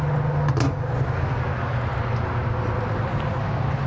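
Aluminium battery box lid pushed shut, its latch snapping closed with one sharp click less than a second in, over a steady low hum.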